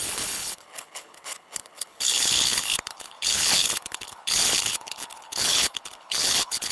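Angle grinder with a flap disc sanding a steel cleaver blade, stopping about half a second in. Then a hand saw cutting a clamped piece of hardwood in a series of repeated strokes.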